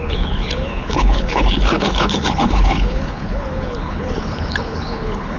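Steak knife sawing back and forth through a grilled beef steak, the blade rasping on a wooden cutting board in quick strokes for about two seconds, starting about a second in.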